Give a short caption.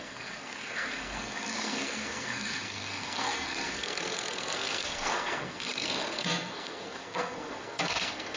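Excess insect-screen mesh being trimmed along the edge of the frame with a hand blade: a faint, steady scraping rustle.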